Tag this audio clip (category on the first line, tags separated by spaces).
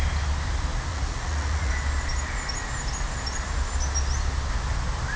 Soundscapes > Nature
alice-holt-forest phenological-recording nature raspberry-pi natural-soundscape soundscape meadow field-recording